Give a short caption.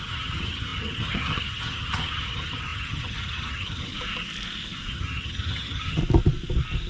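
A dense chorus of frogs croaking steadily.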